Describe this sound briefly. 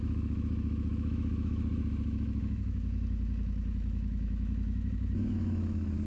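KTM Adventure parallel-twin motorcycle engine running steadily under way.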